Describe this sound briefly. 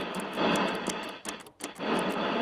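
Vintage tube TV set's speaker hissing loudly with dead-channel static.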